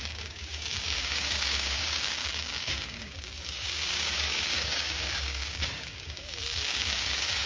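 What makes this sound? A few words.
fireworks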